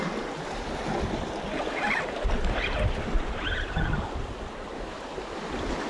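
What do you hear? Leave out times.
Sea waves washing and surging over shoreline rocks, with wind buffeting the microphone.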